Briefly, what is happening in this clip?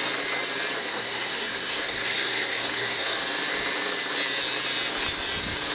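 Mini bench grinder motor running at a steady speed with a constant whine, while a brass lamp part is held against its small wheel and polished.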